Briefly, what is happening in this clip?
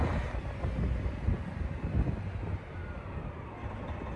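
Oshkosh truck's diesel engine heard from inside the cab, running steadily.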